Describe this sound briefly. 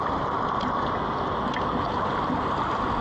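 Fast river current rushing and splashing around a person's legs as they wade waist-deep through rapids: a steady wash of water noise with small splashes.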